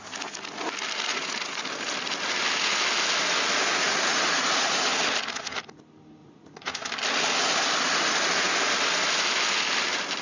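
Hundreds of small plastic beads pouring and rattling out of a plastic toy microwave onto a table, a dense rain of clicks. It breaks off for about a second just past the middle, then starts again.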